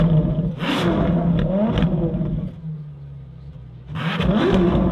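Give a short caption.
A supercar engine at idle, blipped hard so the revs shoot up and fall back.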